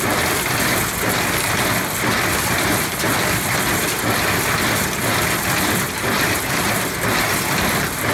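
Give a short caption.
New Holland small square baler running while baling hay, its plunger and knotter mechanism clattering in a steady, even rhythm.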